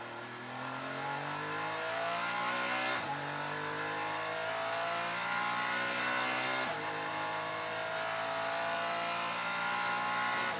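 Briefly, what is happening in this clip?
Porsche 718 GT4 Clubsport's flat-six heard from inside the cockpit at full throttle.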